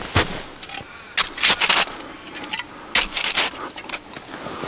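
A series of sharp, irregular clicks and knocks. The loudest come about one and a half seconds in and again about three seconds in, with a quick cluster between them.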